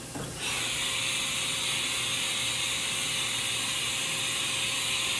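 Haas VF1 CNC vertical mill carrying out a tool change to tool 10, heard as a steady hiss that starts about a second in and cuts off suddenly near the end, over a faint steady machine hum.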